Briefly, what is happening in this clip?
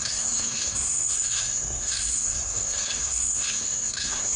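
Night insect chorus of crickets: one unbroken high-pitched trill.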